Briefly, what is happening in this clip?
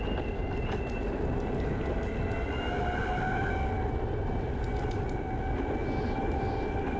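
Backfire Zealot electric skateboard rolling along pavement: a steady wheel and road rumble with a thin high motor whine whose pitch drifts slowly up and down as the speed changes.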